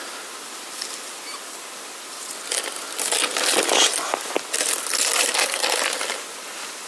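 Irregular crunching and crinkling that starts a couple of seconds in and lasts about four seconds: crusted snow and stiff winter clothing as a person kneels at an ice-fishing hole and pulls a line in by hand.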